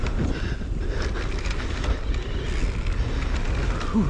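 Ibis Oso e-mountain bike rolling fast down a dirt trail: wind buffeting the camera microphone, tyre noise, and short knocks and rattles from the bike over bumps.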